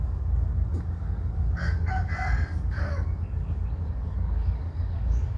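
A rooster crowing once, a broken call lasting about a second and a half that starts a little past one and a half seconds in, over a steady low rumble.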